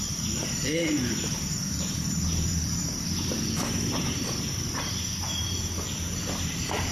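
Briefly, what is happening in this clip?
Insects trilling steadily in one continuous high-pitched drone.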